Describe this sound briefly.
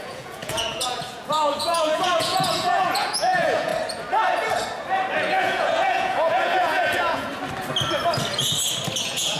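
Handball play on a wooden indoor court: the ball bouncing, shoes squeaking and players calling out, echoing around a large sports hall.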